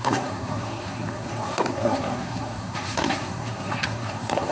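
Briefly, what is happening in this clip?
Tennis rally on a clay court.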